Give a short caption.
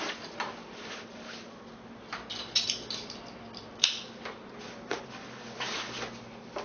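Evenflo 3-in-1 plastic high chair knocking and clicking as a baby is lowered into its seat and settled against the harness.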